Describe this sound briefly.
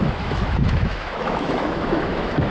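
River current rushing and lapping against a moving canoe's hull, with a few brief paddle strokes splashing in the water.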